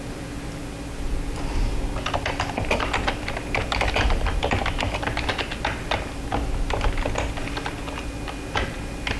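Typing on a computer keyboard: irregular runs of keystrokes that start a little over one and a half seconds in, with short pauses between runs, and stop shortly before the end.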